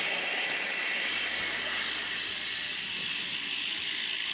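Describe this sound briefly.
Aircraft engine passing overhead.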